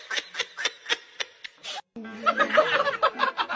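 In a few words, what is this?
dog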